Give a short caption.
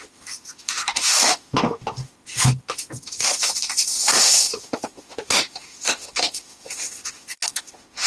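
Plastic-wrapped trading-card packs and their box being handled and torn open by hand: irregular crinkling and tearing of the wrappers.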